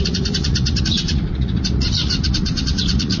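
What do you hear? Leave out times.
Tabby cat making soft, short, low calls several times while being stroked, over steady high-pitched chirping in the background.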